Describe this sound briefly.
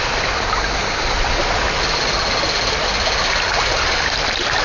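Shallow stream running over rocks, a steady rushing of water.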